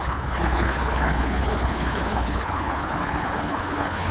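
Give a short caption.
Multi-lane highway traffic: a steady roar of tyres and engines from passing cars and trucks.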